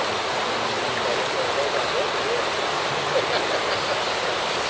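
Steady rush of flowing river water, with faint distant voices.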